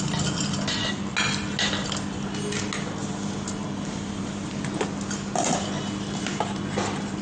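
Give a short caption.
Scattered faint clinks and scrapes of a spatula against a metal bowl and a ceramic plate as whipped cream is scooped onto a cake layer, a few sharper clinks standing out.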